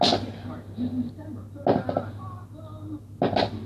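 Plastic highlighter markers being flipped and landing on a hard board: three sharp clacks, roughly a second and a half apart, the last a quick double.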